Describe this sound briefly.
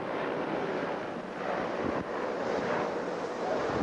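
Wind buffeting a camcorder microphone aboard a boat on open water, in gusts over a steady rushing noise.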